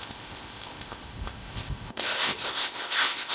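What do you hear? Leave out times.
Gozney Roccbox pizza oven's flame running steadily with a low hum while the pizza is slid out on a metal peel.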